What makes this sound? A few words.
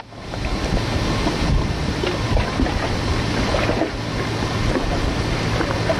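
wind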